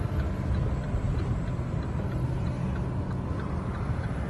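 Steady engine and road noise of a semi tractor-trailer under way, heard inside the truck's cab, heaviest in the low rumble.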